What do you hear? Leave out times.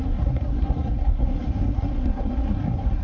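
2019 Harley-Davidson Breakout FXBRS's Milwaukee-Eight 114 V-twin running steadily through a Vance & Hines Big Radius exhaust, with a deep exhaust note as the bike cruises along.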